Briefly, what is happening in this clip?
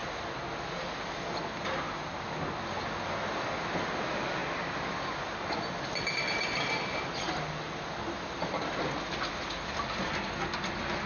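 Liebherr 954 high-reach demolition excavator running, its boom attachment breaking and crunching reinforced concrete cladding.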